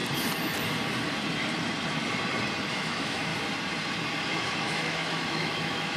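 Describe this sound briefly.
Freight train cars rolling past on steel rails in a steady rumble.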